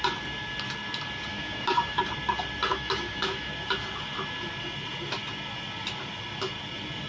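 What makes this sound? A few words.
ticking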